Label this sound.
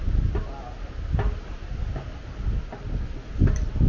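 wind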